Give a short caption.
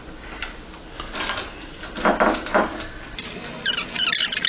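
Conversation-heart candies being picked from ceramic bowls and set down on a wooden table: light clicks and scrapes.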